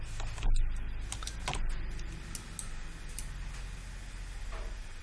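Irregular clicks from a computer mouse and keyboard, about ten short sharp clicks spaced unevenly, over a steady low hum.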